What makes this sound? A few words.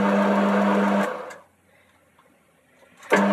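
lathe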